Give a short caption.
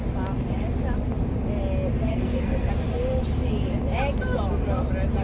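Steady low rumble of a coach running at motorway speed, heard from inside the cabin, with people's voices talking over it.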